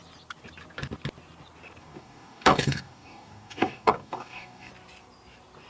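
Small plastic and metal parts being handled at the DC terminals of a Victron MultiPlus inverter as the terminal cover and fittings come off: a series of short separate clicks and clinks, the loudest a brief clatter about three seconds in.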